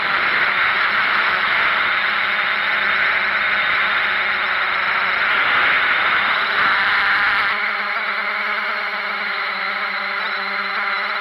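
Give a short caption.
Small drone's propellers and motors whirring steadily and loudly, heard from the drone's own camera.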